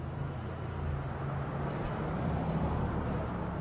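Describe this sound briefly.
Car and road sounds.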